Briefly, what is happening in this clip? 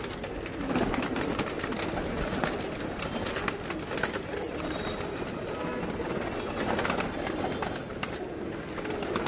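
A loft full of domestic pigeons cooing steadily together, with wings flapping now and then as birds take off and land on the perches.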